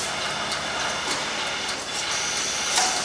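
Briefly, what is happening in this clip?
Automated tag stamping and bending machinery running.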